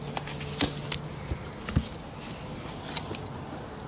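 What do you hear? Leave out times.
Knocks and clicks of hands working at a pool skimmer and a plastic bucket while wet debris is scooped out.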